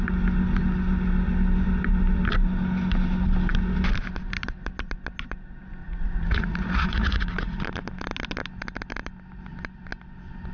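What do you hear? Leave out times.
Motorcycle engine idling steadily.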